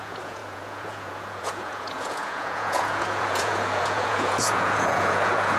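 Running water in a koi pond filter system: a steady rushing hiss that grows louder from about halfway through, over a steady low hum.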